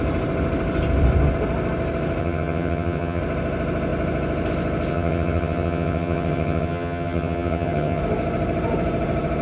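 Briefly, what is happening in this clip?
Steady hum inside a JR Nara Line electric train standing at a station platform.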